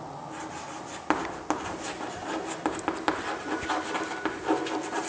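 Chalk writing on a chalkboard: a steady scratching of strokes, with several sharp taps as the letters are formed.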